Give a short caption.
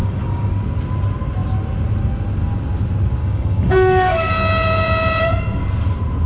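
Newag Impuls 2 electric multiple unit running, heard from inside the carriage: a steady low rumble of wheels on rail with scattered faint clicks and a thin electric whine.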